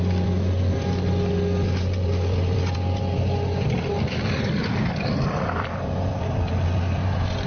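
A steady engine drone from site machinery, with rakes scraping and dragging through a loose gravel base.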